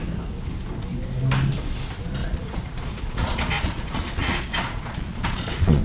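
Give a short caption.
Classroom ambience of students working quietly at desks and laptops: scattered short clicks, rustles and creaks over a low steady hum.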